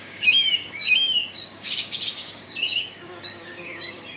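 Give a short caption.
Songbirds singing and calling, several overlapping.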